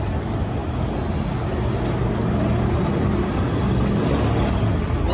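City street traffic rumbling steadily, swelling louder through the middle as a vehicle passes.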